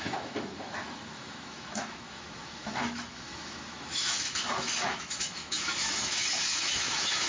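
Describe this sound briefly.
Volvo EC210B hydraulic excavator's diesel engine running steadily while its bucket digs into and loads broken quarry stone, with repeated clusters of rocks clattering and knocking against each other and the steel bucket.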